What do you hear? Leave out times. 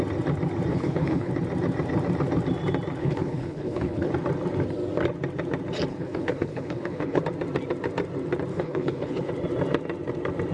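Motor-driven meat grinder running, its auger crushing and extruding bars of soap through the cutting plate with a dense, steady mechanical grinding.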